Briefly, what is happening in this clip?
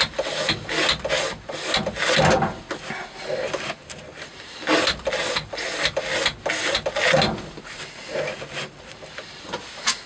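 Rope-cutting test rig in use.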